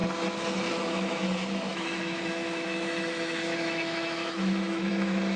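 CNC router spindle running steadily as its bit mills a curved groove in pine, a steady rushing noise with a humming whine underneath.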